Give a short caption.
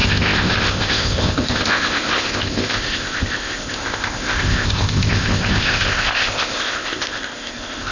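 Mountain bike descending a dirt trail: wind noise on the microphone and tyres rolling over the dirt, with scattered clicks and knocks from the bike over bumps.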